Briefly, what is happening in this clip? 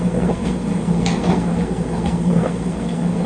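A person gulping down beer from a glass: a few soft, irregular swallowing clicks over a steady low hum.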